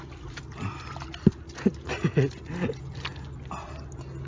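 Water dripping and splashing as hands work in shallow water, with a handful of sharp drips and splashes between about one and three seconds in, over a steady low hum.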